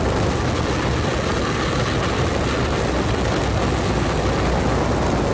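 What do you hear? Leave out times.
A 1940 Waco UPF-7 biplane's Continental W-670 seven-cylinder radial engine and propeller run steadily in flight, heard from the open cockpit with loud rushing wind.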